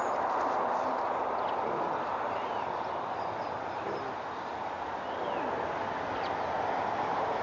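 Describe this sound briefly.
Outdoor ambience: an even rushing noise that swells and fades slowly.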